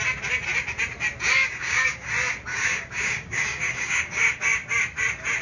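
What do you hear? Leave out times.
Two duck calls, a JJ Lares T1 and a Molt Gear Q-AX, blown together as a competition calling routine: a continuous run of rapid hen mallard-style quacks.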